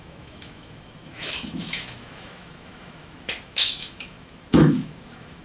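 Dry, starch-coated bar soap crumbled and snapped between fingers: a few crumbly crunches, then sharp cracks, the loudest with a dull thud near the end.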